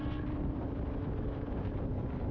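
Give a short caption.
Kawasaki ZX-25R's 250 cc inline-four engine running at high revs through an R9 aftermarket exhaust while riding.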